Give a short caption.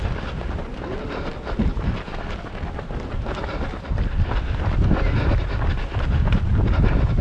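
Wind buffeting the microphone of a camera carried by a running person.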